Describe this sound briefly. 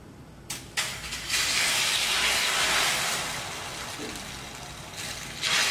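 Egg-and-onion omelette batter sizzling as it is ladled onto a hot griddle.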